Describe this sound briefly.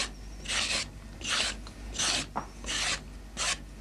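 A carrot being scraped with a small knife.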